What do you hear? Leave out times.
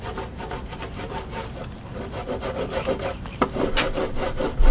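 A 6-inch fine-nap wool paint roller rolling wet polyurethane paint onto a fiberglass panel: a rubbing swish in repeated back-and-forth strokes, coming in spells with short pauses between. A few short knocks.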